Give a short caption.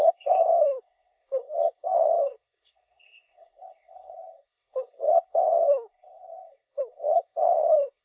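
Spotted dove (tekukur) cooing in repeated phrases of several low coos.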